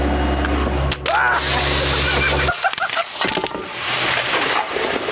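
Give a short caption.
A machine engine runs steadily with people talking over it.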